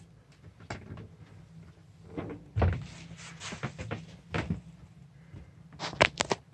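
Irregular knocks and thuds of footsteps on the wooden boards of an attic, a few single ones and a quick cluster near the end, over a steady low hum.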